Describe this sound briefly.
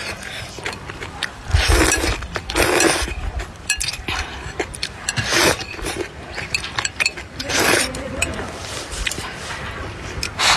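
Slurping noodles in spicy broth.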